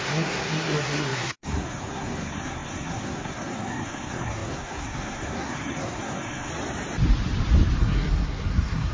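Heavy rain falling steadily, with a brief break about one and a half seconds in. About seven seconds in it gives way to strong gusty wind buffeting the microphone as storm waves break against a seafront.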